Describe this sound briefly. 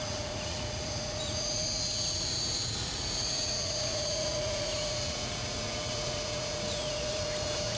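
Electric motor and propeller of a Carl Goldberg Husky 400 RC park-flier plane in flight: a steady whine that swells and fades as the plane flies around, over a constant background noise.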